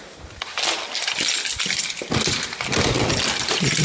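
Scattered clicks, knocks and light metallic rattles as a back door is opened and someone steps out through it, starting about a second in, with footsteps and handling noise on the phone.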